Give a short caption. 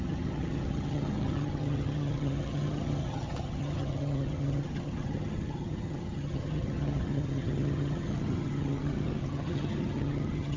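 Polaris RZR side-by-side's engine running under load on a rocky trail, its pitch rising and falling again and again as the throttle is worked, heard from the driver's seat.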